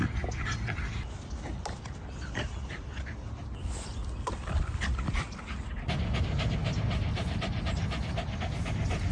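Corgi panting quickly and evenly from about five and a half seconds in, winded from playing fetch. Before that, a few sharp clicks, the loudest about one and a half seconds in.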